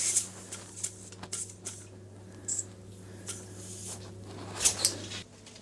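Compressed air hissing from a compressor hose's inflator chuck on the valve of a homemade gas-cylinder autoclave as it is pumped to about 1.1 atmospheres: one loud hiss at the start, then a few short hisses and clicks. A steady low hum runs underneath and stops shortly before the end.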